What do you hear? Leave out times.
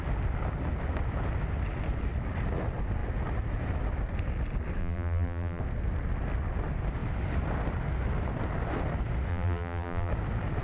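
Steady wind rush buffeting the microphone of a keychain camera strapped to an RC glider in flight.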